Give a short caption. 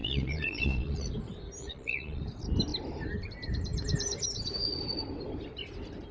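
Songbirds singing in the riverside trees.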